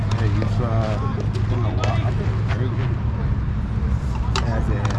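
Indistinct voices of people talking casually, over a steady low hum.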